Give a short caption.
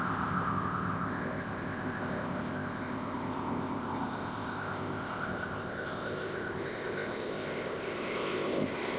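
Heavy trucks and traffic passing on a highway, with a siren-like wailing tone over the engine and tyre noise.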